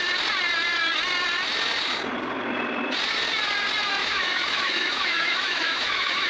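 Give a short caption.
Electric grinder mounted on a lathe's tool post, running with a steady high whine whose pitch wavers as the wheel grinds a cutter spinning in the chuck.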